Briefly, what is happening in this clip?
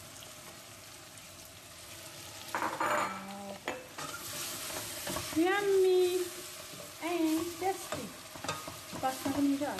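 Chicken pieces frying and sizzling in masala in a stainless steel pot, stirred with a spatula that scrapes against the pot.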